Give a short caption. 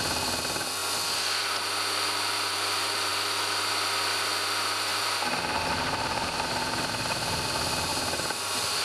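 Milling machine spindle running with a steady whine while a gear cutter cuts the teeth of a 100-tooth gear blank indexed on a dividing head.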